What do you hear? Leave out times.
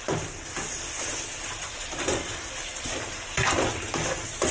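Vegetables sizzling in a wok as they are stir-fried.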